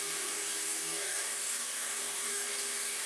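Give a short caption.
CNC milling machine cutting metal with an end mill under coolant spray: a steady spindle-and-cutting hiss runs throughout.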